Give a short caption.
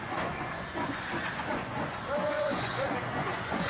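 Steam locomotive whistle sounding a chord of several notes, blown long, long, short, long: the grade-crossing signal. The whistle is on a small 0-6-0 saddle tank engine.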